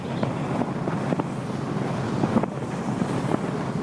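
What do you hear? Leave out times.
Speedboat engine running under way, with wind buffeting the microphone.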